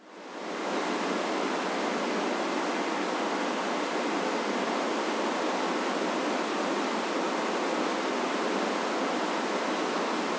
Walking Holme Tunnel reply
There was a reply!
Holme, Kirklees, UK